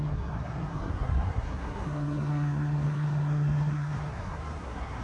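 Wind buffeting the microphone, with a steady low motor hum that fades in about two seconds in and drops away a couple of seconds later.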